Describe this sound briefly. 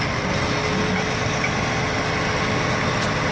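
Diesel engine idling steadily.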